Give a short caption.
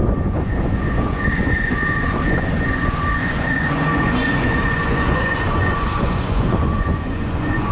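Wind rushing over the microphone of a handlebar-mounted camera on a moving electric bike, over a steady low rumble, with a faint high whine that pulses on and off.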